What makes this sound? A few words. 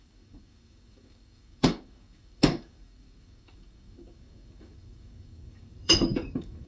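hand tools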